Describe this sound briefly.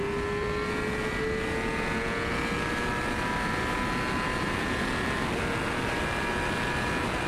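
Yamaha R6 inline-four engine accelerating hard at highway speed.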